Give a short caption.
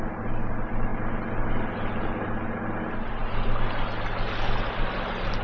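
Sailing yacht under engine with sails up: the engine's steady low hum beneath the rush of water along the hull.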